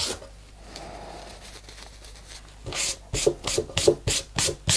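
Quick back-and-forth rubbing strokes of a cloth pad over a shellac-finished tabletop coated in pumice slurry, a gritty scrubbing sound at about four strokes a second. The strokes start about three seconds in, after a quieter pause.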